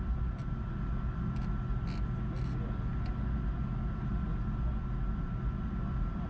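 Boeing 757-200 cabin noise: a steady, heavy rumble of the engines and airflow heard from inside the cabin, with a thin steady whine above it and a few faint ticks.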